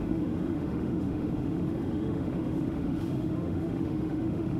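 Steady cabin drone of a Boeing 737-800 in descent: its CFM56-7B jet engines and the airflow over the fuselage, heard inside the cabin at a window seat. It is a deep, unchanging drone with a hiss above it.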